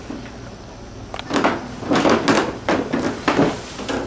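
Handling noise from a handheld camera being moved about: after a quiet second or so, an irregular run of about a dozen short knocks and rubs.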